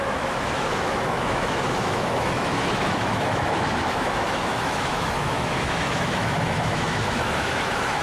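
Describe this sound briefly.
Container freight train passing close by behind a locomotive.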